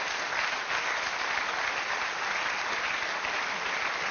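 Large theatre audience applauding, a dense and steady round of clapping that keeps an even level throughout.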